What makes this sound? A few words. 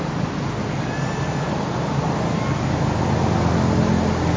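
motor vehicle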